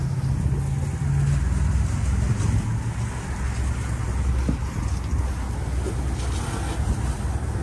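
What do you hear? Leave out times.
Boat engine running at idle: a steady low hum, with a wash of wind and water noise over it.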